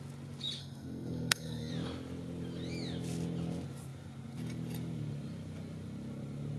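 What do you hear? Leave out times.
An engine running steadily nearby, its pitch wavering slightly.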